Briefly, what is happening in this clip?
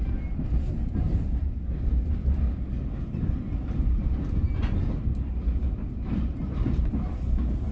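Heritage railway passenger coach rolling along the track, heard from inside the carriage: a steady low rumble with scattered clicks and knocks from the wheels and rails.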